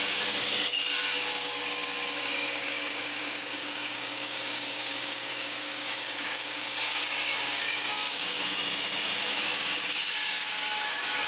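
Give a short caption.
Table saw with an 80-tooth non-ferrous carbide blade running and cutting through a thick solid 6061 aluminum block.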